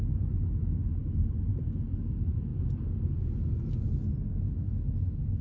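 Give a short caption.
Road noise inside a moving car's cabin: a steady low rumble of engine and tyres, with a few brief clicks and rattles.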